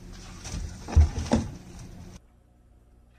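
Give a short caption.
Glass baking dish and bottles knocking inside an open refrigerator as the covered dish is slid onto a shelf.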